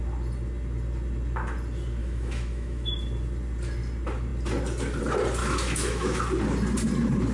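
A 5-gallon water jug is flipped onto a water cooler. From about halfway through come knocks as it is seated, then water sloshing and glugging down into the reservoir, loudest near the end.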